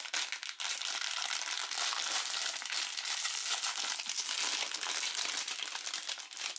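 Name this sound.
plastic wrapper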